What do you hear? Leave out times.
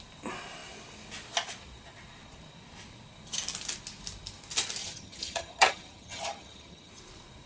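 Scattered clicks and taps of hard plastic quadcopter parts being handled as the landing gear is fitted.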